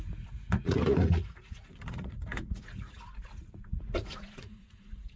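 Sea water sloshing against a small boat's hull, with one loud splashing rush about half a second in and a few light knocks.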